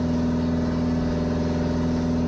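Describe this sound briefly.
Volvo B230 2.3-litre four-cylinder engine pulling the car, heard from inside the cabin, fitted with a higher-lift, longer-duration A camshaft that makes it run lumpier.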